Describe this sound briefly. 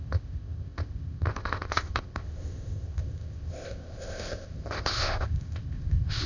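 Scraping, rustling and scattered clicks of a person shifting about on hands and knees in a cramped space and handling a phone, with a low steady hum underneath.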